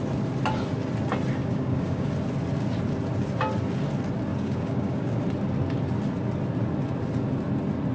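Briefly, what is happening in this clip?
Egg fried rice frying in a hot wok with a steady sizzle, stirred and scraped with a metal spatula that clicks sharply against the wok a few times.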